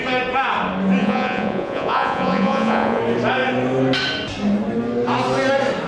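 Cattle mooing: several long, low calls one after another, some overlapping, with one deeper call in the middle.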